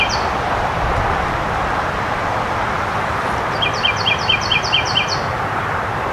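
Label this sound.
songbird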